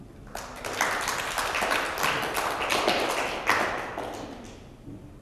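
A small audience applauding: many hands clapping, starting under half a second in, then thinning and fading out about four and a half seconds in.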